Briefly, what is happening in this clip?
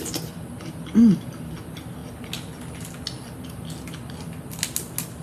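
Boiled crawfish shells being cracked and peeled apart by hand, with scattered small cracks and clicks.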